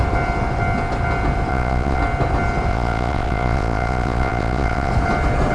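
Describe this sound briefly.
Passenger train passing a level crossing.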